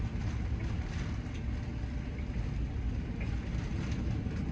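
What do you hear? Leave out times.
Passenger train running along the track: a steady low rumble, with a few sharp clicks from the wheels and rails here and there.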